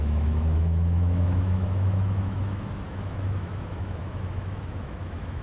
Rua 15 de Novembro, Curitiba, Brazil
Sunday morning in the heart of downtown Curitiba, on the top of a building.